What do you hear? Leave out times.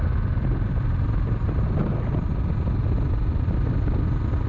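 Small motorcycle engine running while riding, heard close with wind and road noise.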